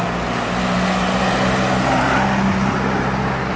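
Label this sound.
car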